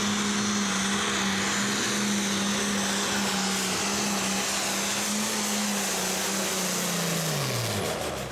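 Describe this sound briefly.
Hot farm tractor's engine pulsing.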